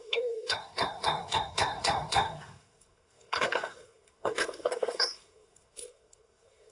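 A hammer strikes a steel punch against a BMW rear brake caliper to drive out its rusted-in brake pad retaining pin: about eight quick ringing metal blows, about four a second. Then a few metallic clinks and rattles as tools are handled.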